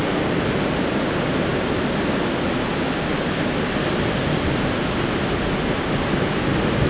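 Steady rushing wash of sea surf on the shore, mixed with wind on the microphone.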